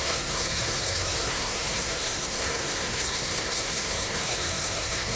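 Potato and soya-chunk curry simmering in the pan, making a steady bubbling noise as it comes to the boil.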